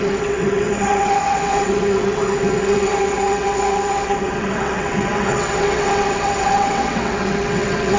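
Six high-speed Changsheng spindles of a multi-head CNC router running together with a steady whine while their bits engrave a wooden board, over a hiss of cutting.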